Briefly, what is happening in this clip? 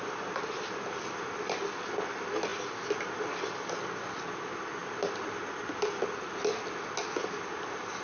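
Metal spoon stirring milk and rice in a steel pot, knocking and scraping against the pot's sides in irregular sharp clicks over a steady hiss.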